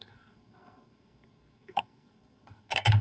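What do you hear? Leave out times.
Typing on a computer keyboard.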